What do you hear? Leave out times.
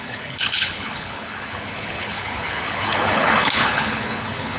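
Light clicks and clinks of small hard tools and glue tabs being handled during paintless dent repair: a quick cluster of clinks.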